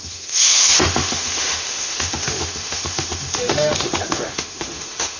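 Egg omelette frying in oil in a frying pan, sizzling steadily, with a slotted spatula scraping and tapping against the pan. The sizzle flares up loudly about half a second in.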